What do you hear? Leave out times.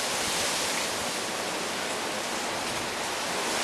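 Typhoon wind and heavy rain: a steady rush of rain with wind gusting through the trees, swelling a little now and then.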